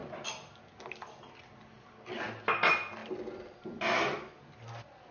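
Metal ladle stirring soup in a nonstick pan, clinking and scraping against the pan, with the loudest scrapes about two and a half and three and a half seconds in.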